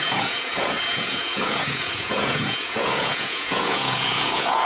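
Electric hand mixer running steadily with a high motor whine, its beaters churning through thick fruit-cake batter.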